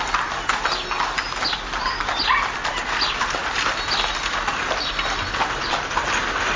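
Horses' hooves clip-clopping on a street, with small birds chirping repeatedly.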